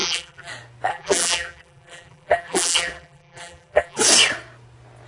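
A woman sneezing in a rapid fit: four sneezes in quick succession, about a second and a half apart, each after the first set up by a short, sharp in-breath.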